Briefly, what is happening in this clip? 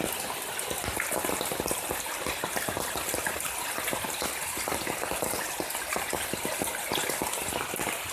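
Heavy rain falling into muddy runoff water flowing over a path, dense with the patter of drops striking the water.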